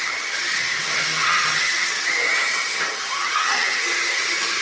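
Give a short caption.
Several small electric 1/28-scale RC cars (Kyosho Mini-Z and XMODS) lapping together, their little motors whining up and down in pitch over and over as they speed up and slow for the corners, over a steady hiss.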